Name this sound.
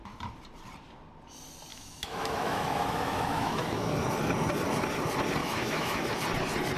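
microwave, torch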